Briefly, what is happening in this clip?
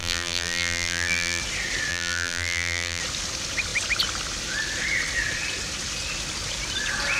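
Water splashing steadily into a garden pond, with small birds chirping in short calls again and again over it.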